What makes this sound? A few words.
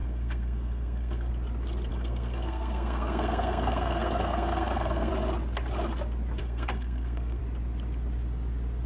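sewing machine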